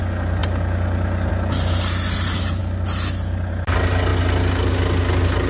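Compressed air hissing in two loud bursts, about one and a half and two and a half seconds in, cutting off abruptly, as a truck's air-brake hose coupling is connected to the trailer. A truck engine idles steadily underneath.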